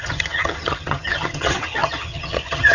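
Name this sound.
turkey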